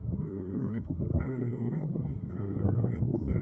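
A drawn-out, mid-pitched call repeated four times, about a second apart, each held for about half a second at a steady pitch, over a low outdoor rumble.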